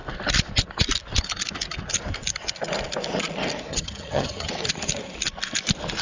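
Mountain bike clattering and rattling over rough ground, with a fast, irregular run of clicks and knocks.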